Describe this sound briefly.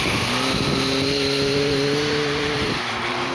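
Lada Niva's 1.7-litre four-cylinder petrol engine driving past under throttle.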